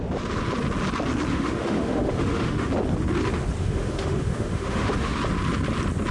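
Wind buffeting the microphone over the rush and splash of stream water as a Land Rover Defender wades through a shallow ford, with many short sharp splashes.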